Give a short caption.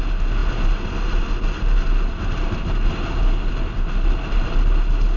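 Motorcycle riding at a steady cruising speed: loud wind rush over the bike-mounted camera with the engine running steadily underneath.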